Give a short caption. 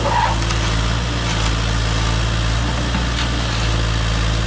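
Huina 1580 RC metal excavator running with a steady low drone as it digs.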